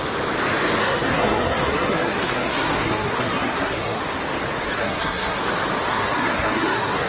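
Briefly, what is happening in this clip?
Sea surf washing against jetty rocks, with wind on the microphone.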